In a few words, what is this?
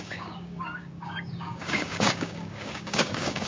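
poultry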